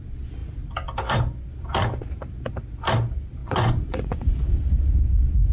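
Several sharp mechanical clacks from a 1976 Smith Corona Super-G manual typewriter, four louder ones roughly a second apart, with a low rumble near the end.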